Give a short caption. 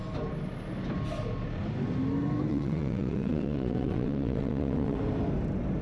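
Peterbilt McNeilus ZR side-loader garbage truck driving between stops: its engine pitch rises as it pulls away, holds steady, and falls as the truck slows.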